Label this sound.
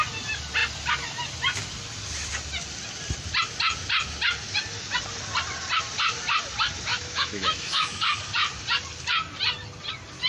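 animal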